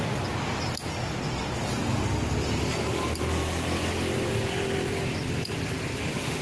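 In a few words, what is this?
scissors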